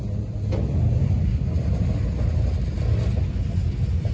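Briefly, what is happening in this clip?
Freight train of lumber-loaded centerbeam flatcars rolling past, a steady rumble of wheels on rail that is strongest in the low end.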